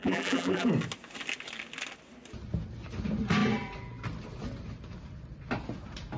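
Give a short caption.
Rustling and crackling of paper and plastic bags being handled and sorted by gloved hands.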